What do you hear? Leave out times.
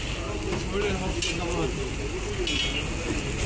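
Parathas sizzling in oil on a large flat metal griddle (tawa), with a few sharp clicks of a metal spatula and tongs against the griddle.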